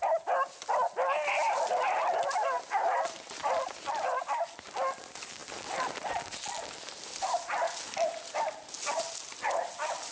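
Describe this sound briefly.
A pack of rabbit beagles baying while trailing a rabbit, several dogs' voices overlapping in a near-continuous cry.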